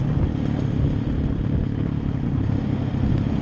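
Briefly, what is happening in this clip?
KTM enduro motorcycle engine running steadily under way, heard close from the rider's own bike.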